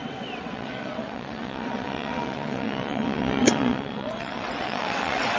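Baseball stadium crowd murmuring, swelling slowly in loudness, with one sharp pop a little over three seconds in as the pitch smacks into the catcher's mitt for a ball.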